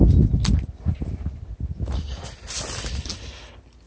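Irregular thumps from a handheld camera being moved, then footsteps and rustling over dry gravel and wood chips. The chainsaws are not running.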